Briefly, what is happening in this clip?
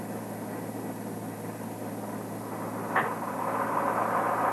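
Aircraft engines droning steadily.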